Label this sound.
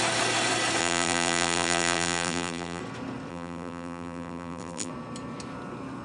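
power tool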